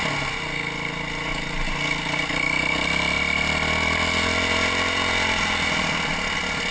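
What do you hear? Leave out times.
Single-cylinder four-stroke engine of a BM Motard 200 supermoto running, its revs rising and falling.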